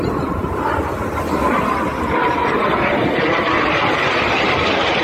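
Jet engine of a Red Arrows BAE Hawk flying past overhead: a steady rushing noise with a faint whine, growing louder as the jet comes closer.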